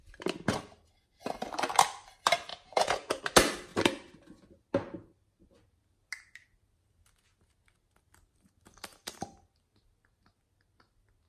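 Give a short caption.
Hands handling a lipstick tube.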